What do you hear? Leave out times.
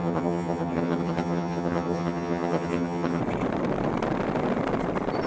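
Loud wind rush buffeting the microphone of a moving open vehicle, with the vehicle's engine running underneath.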